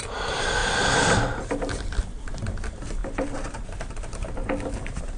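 Hands handling and fitting parts of a headset stand together: a scraping rustle for about a second, then a string of small clicks and taps.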